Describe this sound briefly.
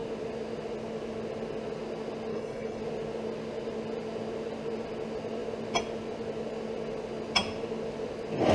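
Pieces of steel angle iron knocking and clanking as they are handled and set down on a steel workbench. The knocks are scattered.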